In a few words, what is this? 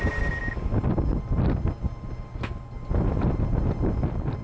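drone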